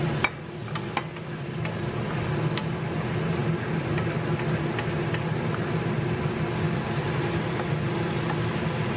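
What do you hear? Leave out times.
Fish cooking in soy-sauce braising liquid in a wok, a steady sizzle over a constant low hum.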